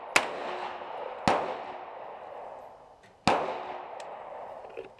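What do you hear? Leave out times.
Sig Sauer MPX 9mm pistol firing.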